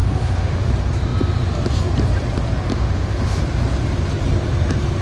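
Low, steady rumble of a motor yacht's engines as it passes slowly across the harbour, with faint voices of people nearby.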